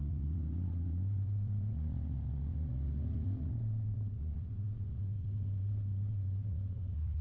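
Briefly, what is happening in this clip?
Honda Talon 1000R side-by-side's parallel-twin engine running under way, its pitch rising and falling repeatedly, with a few sudden steps.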